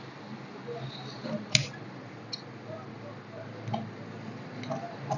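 Large steel tailor's shears snipping the edge of a folded fabric pocket piece: a handful of short, sharp clicks of the blades, the loudest about two seconds in.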